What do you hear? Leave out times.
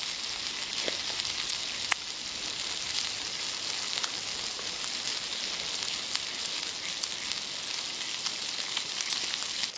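Bacon frying on a hot stone over a campfire: a steady fat sizzle with a few sharp pops.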